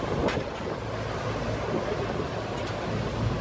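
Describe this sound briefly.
River tour boat under way: water rushing in the churning wake and wind buffeting the microphone over a low, steady engine hum.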